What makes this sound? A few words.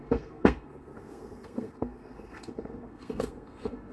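cordless drill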